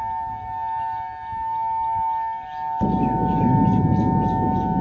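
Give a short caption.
A loud, steady siren-like tone holding two pitches together.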